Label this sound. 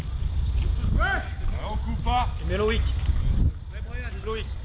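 shouting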